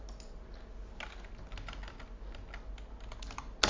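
A few scattered keystrokes on a computer keyboard, the loudest just before the end.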